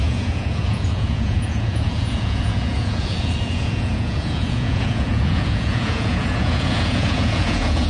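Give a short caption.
A double-stack intermodal freight train rolling past on the near track.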